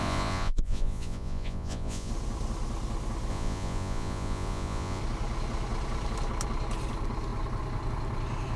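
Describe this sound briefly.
Scania truck's diesel engine idling steadily, heard from inside the cab.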